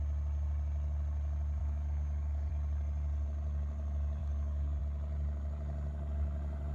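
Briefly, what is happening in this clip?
M35A2 deuce-and-a-half army truck's multifuel turbo-diesel inline-six running steadily as the truck drives through deep floodwater, heard from inside the cab: a deep, even drone with a thin high whine above it.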